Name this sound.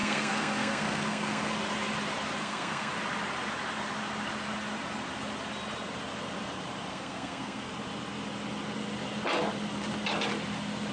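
car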